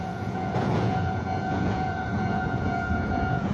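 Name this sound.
train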